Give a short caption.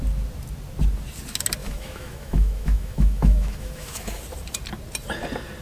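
Metal brake caliper hardware being handled and fitted: scattered sharp metallic clicks and clinks.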